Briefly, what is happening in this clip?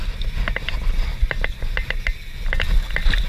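YT Industries Capra CF enduro mountain bike descending a rough forest trail at speed, heard through an on-board camera: a steady low rumble of tyres and wind, with frequent sharp clicks and rattles from the bike over the bumps.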